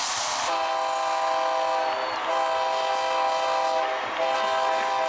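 A loud multi-note air horn sounding a chord in long blasts, three in a row with short breaks, over a cheering crowd. It follows a short hiss at the start that fits a smoke jet firing at the tunnel.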